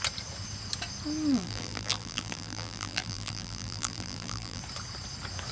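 Steady high chirring of night insects such as crickets, with scattered small clicks and taps of eating at the table. A short falling hum of a voice comes just before one and a half seconds in.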